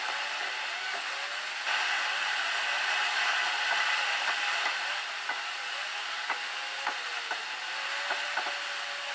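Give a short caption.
Road noise inside a car cruising on an expressway.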